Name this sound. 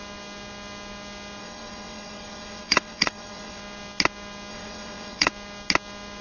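mains hum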